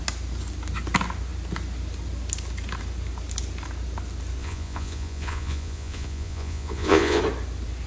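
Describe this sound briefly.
Plastic pump dispenser on a lotion bottle being pressed, giving scattered light clicks and small squirting crackles as white lotion is pumped onto slime.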